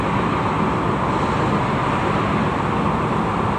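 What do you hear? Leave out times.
Steady outdoor rumble of distant engines.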